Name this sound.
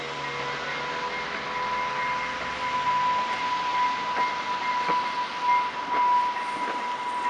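passenger train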